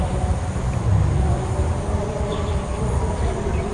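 Wind rumbling on the microphone, with a faint, steady insect-like buzz over it.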